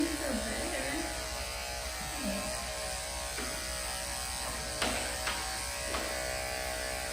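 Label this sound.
hair clippers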